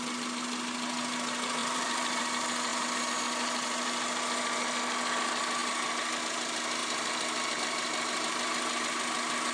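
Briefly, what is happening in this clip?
1999 Subaru Legacy 2.0i's 2.0-litre flat-four boxer engine idling, heard close over the open engine bay.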